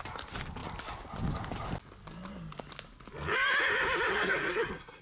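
Horse hooves clopping, then a horse whinnying: a wavering call of about a second and a half, starting a little past the middle.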